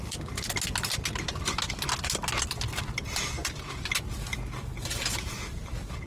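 A crunchy wafer protein bar being bitten and chewed close to the microphone, with its plastic wrapper crinkling in the hands: a run of short crisp crackles and clicks, thick in the first half and thinning out toward the end.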